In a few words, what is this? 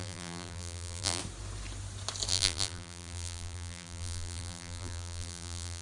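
rustling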